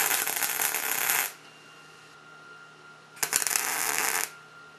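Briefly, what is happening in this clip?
MIG welder tack welding steel washers together.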